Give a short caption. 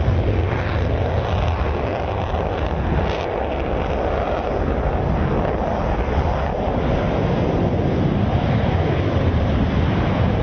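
Steady jet engine noise from F-16 Fighting Falcon fighters taxiing and rolling down the runway on takeoff.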